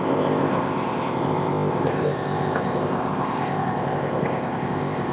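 Honda motorcycle's engine running at a steady cruise on a dirt road, its note mixed with a steady rushing noise.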